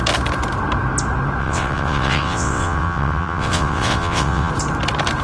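Brown paper bag crinkling and rustling in quick sharp crackles as it is handled and unfolded to let a stunned bird out.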